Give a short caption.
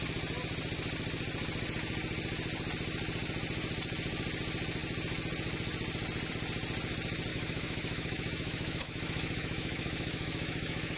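Sawmill log saw and its drive motor running steadily: an unchanging machine drone with a low hum and a hiss.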